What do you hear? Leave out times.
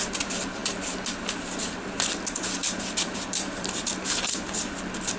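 Scissors snipping through paper in many quick, irregular cuts as a paper circle is cut into a spiral strip, over a steady low hum.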